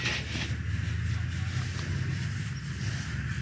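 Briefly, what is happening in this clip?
Lions walking close past through dry grass, with soft rustling early on, over a steady low rumble.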